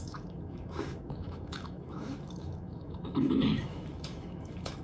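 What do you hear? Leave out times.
Close-up eating sounds: slurping and chewing spaghetti with a couple of short hums from the eater.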